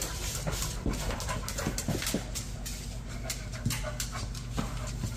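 Cocker spaniel panting quickly and faintly, in short breaths about three a second.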